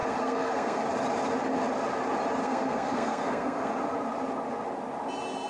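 Motor scooter engine running steadily under way, mixed with road and wind noise from riding. It slowly grows quieter, and near the end a brief high steady tone sounds.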